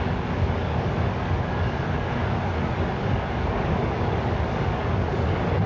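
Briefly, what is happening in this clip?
MARC MP36PH-3C diesel locomotive's 16-cylinder EMD 645 engine rumbling steadily at the platform.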